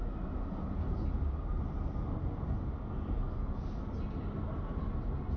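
Bergen Light Rail tram running, heard from inside the passenger car: a steady, deep running noise of wheels on rails and traction motors.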